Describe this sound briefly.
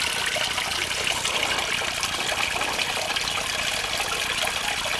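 Small garden-pond waterfall spilling down stacked stones into the pond: a steady splashing trickle of falling water.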